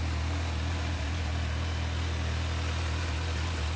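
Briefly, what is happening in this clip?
Honda CBF1000's inline-four engine idling steadily.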